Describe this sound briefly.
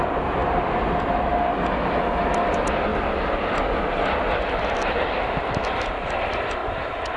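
Jet airliner turbofan engines at takeoff power.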